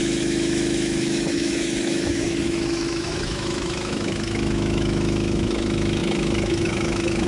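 An engine running steadily with an even hum, under the hiss of water jetting from a duck-bill spray nozzle in a wide fan onto a dirt road.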